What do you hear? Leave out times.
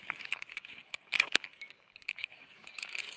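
Iron chain links clinking and a carabiner knocking and sliding along the chain in many short, irregular clicks, with a fleece jacket rubbing against the microphone.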